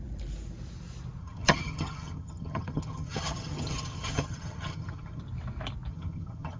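Knife and fork clicking and scraping on a paper plate while cutting into a gravy-soaked chicken sandwich, with one sharper click a little under one and a half seconds in, over a steady low hum.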